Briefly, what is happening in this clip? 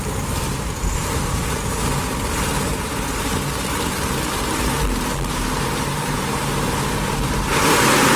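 Monster truck engines running.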